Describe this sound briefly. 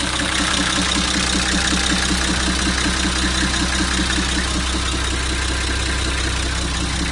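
Nissan Civilian bus's TD42 4.2-litre straight-six diesel idling steadily, heard with the engine cover in the cab open.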